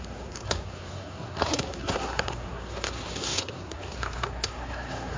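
Rustling and crackling of flower stems and foliage being handled during a cut-flower harvest, with a few sharp clicks. A faint, drawn-out rooster crow comes near the end.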